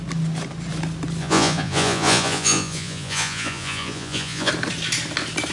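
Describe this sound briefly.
Irregular light clicks, knocks and rustles of cardboard boxes and plastic packaging being handled and opened, over a low steady hum.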